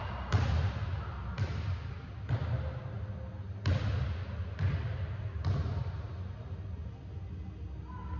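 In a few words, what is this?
basketball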